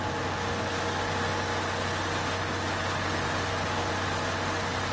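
Ford diesel engine of a 1966 Versatile D-100 articulated tractor running steadily under load as it hauls a drag sled, a low, even drone with no change in pitch.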